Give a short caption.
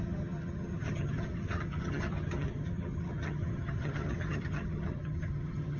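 A motor vehicle's engine idling steadily close by, with scattered clicks and knocks over it.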